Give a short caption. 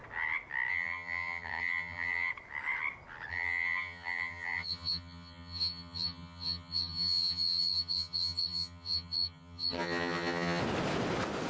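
Frogs calling in a chorus of rapid, repeated croaks.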